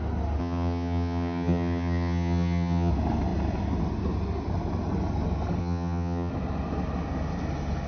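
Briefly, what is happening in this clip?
A Kobelco hydraulic excavator's diesel engine runs steadily, with clanks and knocks from the bucket and tracks.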